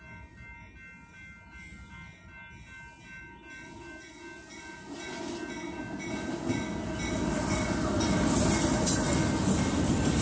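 Grade-crossing warning bells ringing in a steady pulse as a diesel freight train approaches; about four and a half seconds in, the locomotive reaches the crossing and the sound grows into the loud rumble and clatter of the engine and its hopper cars rolling past.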